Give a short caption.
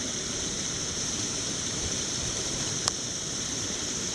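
Small snow-melt brook babbling steadily as it runs between ice and snow, a continuous rushing hiss.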